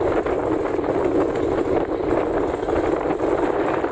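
An engine running steadily and loudly, a dense continuous drone with no change in pitch.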